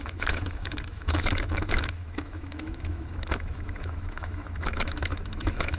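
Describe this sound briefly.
Mountain bike rolling fast over a rough dirt trail.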